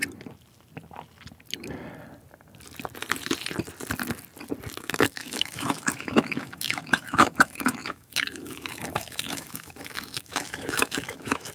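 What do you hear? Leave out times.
Close-miked eating sounds of a person biting into and chewing a Goobne Gochu Basasak chili-pepper chicken drumstick.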